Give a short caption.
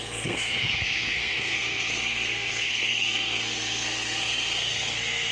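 Foam cannon on a pressure washer spraying, a loud steady hiss of foam hitting a car's body panels.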